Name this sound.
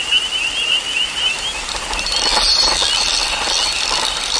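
bird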